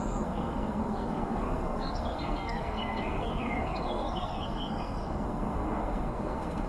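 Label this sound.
songbird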